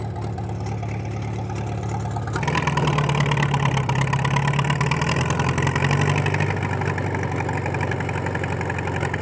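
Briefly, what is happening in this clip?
1942 Caterpillar D2 crawler's four-cylinder diesel engine running steadily just after being started.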